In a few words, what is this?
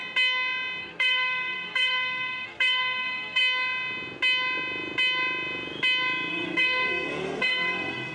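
level crossing signal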